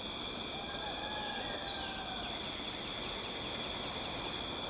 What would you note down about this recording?
Recorded with a Marantz PMD661 and a pair of DPA4060s